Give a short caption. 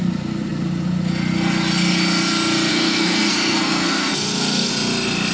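Diamond-blade lapidary rock saw running with a steady motor hum.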